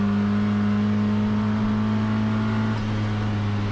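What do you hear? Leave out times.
TVR Vixen race car's engine heard loud from inside the cockpit at racing speed.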